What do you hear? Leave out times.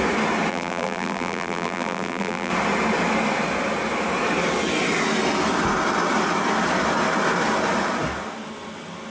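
Steady whooshing hum of a fan-driven machine running.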